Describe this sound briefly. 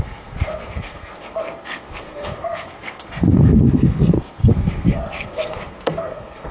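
White Puli puppies whimpering in many short, high squeaks, with scattered sharp clicks.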